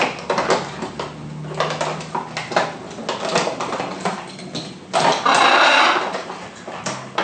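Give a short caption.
A toy's blister pack and cardboard backing being handled and pried open: irregular plastic crinkles, clicks and tearing.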